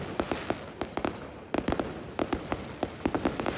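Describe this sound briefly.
Fireworks going off.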